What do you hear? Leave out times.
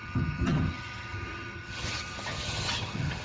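Wooden stretcher bars knocking and shifting against a wooden floor as a canvas frame is handled.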